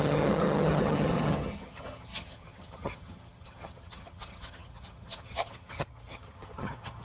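Sawmill running noise that falls away about one and a half seconds in, followed by a string of light metallic clicks and knocks as the log clamp and bed of a Woodland Mills HM130 bandsaw mill are worked by hand.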